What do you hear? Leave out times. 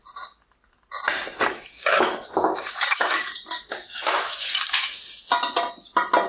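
Hard plastic and metal headlight parts (the plastic mounting bracket and LED drive units) clattering and clicking as they are freed and handled on a wooden bench.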